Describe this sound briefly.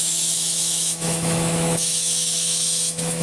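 Automatic facial-tissue packing machinery running with a steady hum.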